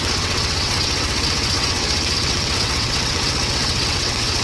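Engine of a homemade mini excavator running at a steady speed.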